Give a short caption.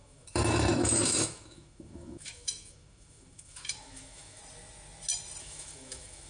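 Metal tubes and rods being set down on a hard table, clanking and clinking with a metallic ring.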